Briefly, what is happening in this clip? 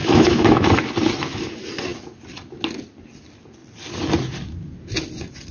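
A paper tissue crinkling and rustling as it is handled and unfolded by hand, in irregular bursts with short pauses.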